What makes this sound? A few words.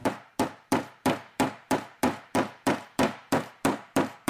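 hammer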